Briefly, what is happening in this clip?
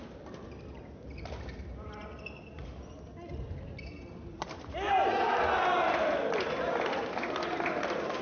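Badminton rally.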